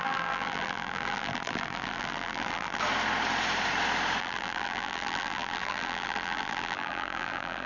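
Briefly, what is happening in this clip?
Kubota compact tractor's diesel engine running while it works a front-loader grapple.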